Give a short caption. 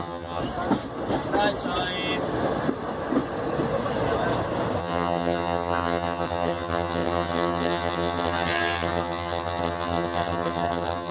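Indian Railways passenger coach running along the track, heard from the moving coach: a steady rumble of wheels on rail.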